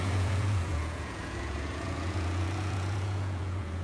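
Garbage truck's diesel engine running with a steady low rumble as the truck drives past and moves away.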